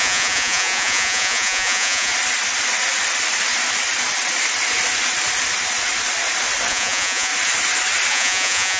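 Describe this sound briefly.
Touchless car wash machine's high-pressure water jets spraying a car, a loud steady hiss with a faint steady hum under it.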